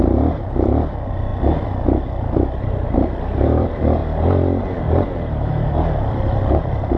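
Dirt bike engine running on the move, rising and falling in quick surges with the throttle, now off choke and just warmed up.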